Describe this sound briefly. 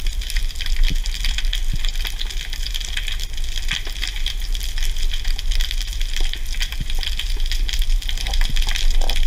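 Underwater ambience over a rocky reef.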